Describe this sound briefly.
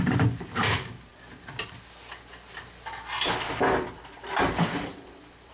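Power tools being handled on a wooden shelf: a string of irregular knocks, clicks and rattles as a cordless circular saw is picked up and moved.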